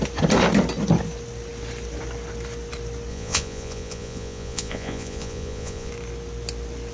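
Small clicks and rustling from hands handling wire ends and insulated crimp connectors: a flurry in the first second, then a few single clicks, over a faint steady hum.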